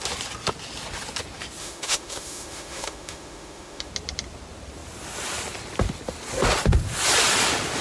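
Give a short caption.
Small clicks and taps from a person lying in bed who puts things away and switches off the light.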